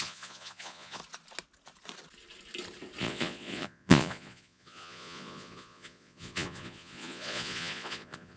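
Kindling catching in a small metal wood stove: crackling and snapping, with rustling and handling clicks, a sharp knock about four seconds in, and two stretches of steady hiss.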